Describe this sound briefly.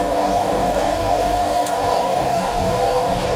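Tokuju all-stainless circular vibrating sieve running empty.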